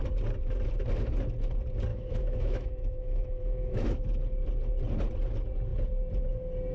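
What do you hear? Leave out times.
Skid steer loader's engine running steadily, heard from inside the cab, with a steady whine and scattered knocks and rattles.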